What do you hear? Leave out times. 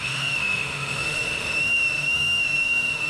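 Hino truck's diesel engine held at high revs under heavy load as the truck climbs a muddy slope. A steady, high-pitched screaming whine sits over the low engine note and creeps slightly higher in pitch as the climb goes on.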